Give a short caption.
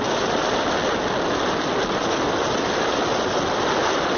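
Steady rushing road and wind noise from a vehicle driving along at speed, with no distinct engine note standing out.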